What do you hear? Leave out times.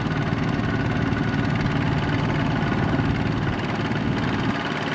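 Horizontal single-cylinder diesel engines of two-wheel walking tractors running steadily while hauling loaded rice trailers through flooded paddy mud.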